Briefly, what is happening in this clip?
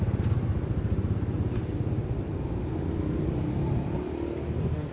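Street traffic dominated by motorbikes, their small engines running and passing close by as a steady low drone.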